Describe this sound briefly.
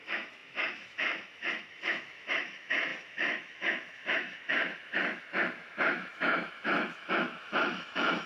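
Gauge 1 (1:32 scale) model steam locomotive chuffing at a steady, even beat, each chuff a short hiss of exhaust.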